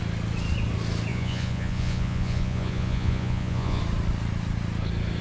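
Hand pump sprayer hissing as coil cleaner is sprayed onto an air-conditioner condenser's coils, over a steady low hum. A few faint bird chirps come through early on.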